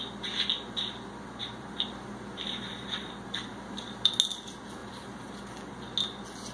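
A bottle cap clicking and skittering on a tiled floor as a cat bats it about with its paws: about a dozen light, irregular clicks, the sharpest pair about four seconds in.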